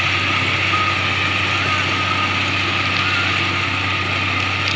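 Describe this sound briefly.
Komatsu motor grader's diesel engine running steadily under load as the grader spreads crushed stone with its blade.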